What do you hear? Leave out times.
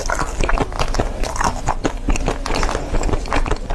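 Close-miked eating sounds of a chocolate-shelled mousse cake: chewing and crunching with moist mouth noises and many small clicks all the way through.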